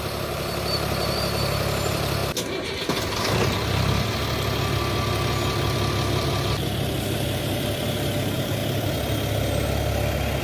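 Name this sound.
school bus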